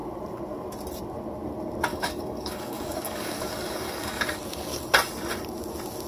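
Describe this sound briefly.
Molten aluminum poured from a crucible held in tongs into a metal cornbread bar mold: a low steady hiss with a few sharp ticks and clinks.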